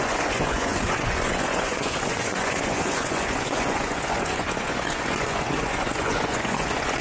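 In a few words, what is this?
rain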